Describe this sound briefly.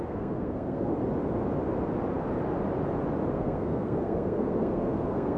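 Steady, low wind noise of a snowstorm ambience, even and unbroken.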